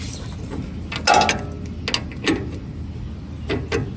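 Socket wrench working on the pitman arm nut under the truck's steering box: a sharp metallic clank with a short ring about a second in, then a few lighter irregular clicks.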